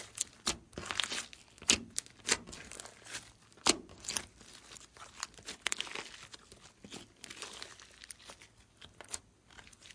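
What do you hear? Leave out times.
Hands squishing and kneading slime, giving dense, irregular sticky clicks and pops, with two short pauses.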